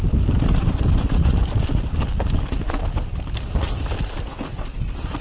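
Mountain bike descending a rough, leaf-covered dirt trail: the bike rattles and knocks irregularly over roots and stones, with tyre noise and a heavy rumble of wind buffeting the camera microphone.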